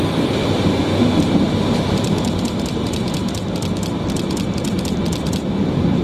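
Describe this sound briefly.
Berlin U-Bahn IK-series small-profile train running past on elevated viaduct track, with a steady rumble of wheels on rail and a high electric motor whine.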